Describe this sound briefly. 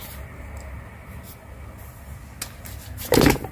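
Handling noises in a small room.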